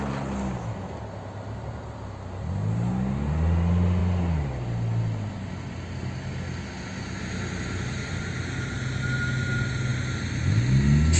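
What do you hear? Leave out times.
Volkswagen Golf Mk2's engine revving up and dropping back over and over as the car slides around in circles on snow.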